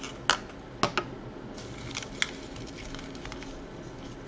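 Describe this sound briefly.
Hard plastic toy fish and a plastic net hoop clicking and knocking together as they are handled.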